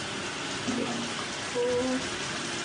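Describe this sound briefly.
Shower running: a steady hiss of falling water spray.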